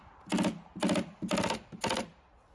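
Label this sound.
stapler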